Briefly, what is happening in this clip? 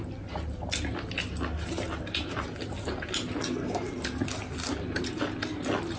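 Close-up chewing and biting as two people eat rice and mutton curry with their hands, with many short, sharp crunches and mouth clicks scattered throughout.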